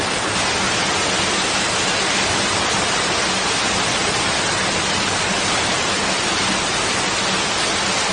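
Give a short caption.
Steady rain falling on a forest campsite, splashing into puddles and onto a tarp, as an even, unbroken hiss.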